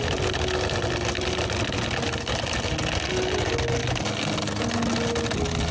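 Small wooden cart on little wheels rattling in a rapid, continuous clatter as it is dragged over rough, muddy ground.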